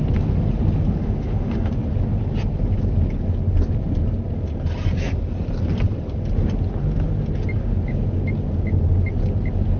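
Inside a moving car on a rain-soaked street: a steady low engine and road rumble, with tyres running on wet asphalt. Near the end the turn-signal indicator starts ticking, about two and a half ticks a second.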